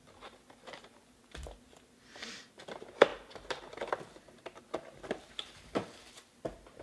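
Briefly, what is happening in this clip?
Plastic wrapping crinkling and tearing as trading card boxes and packs are opened by hand, with scattered clicks and taps of cardboard.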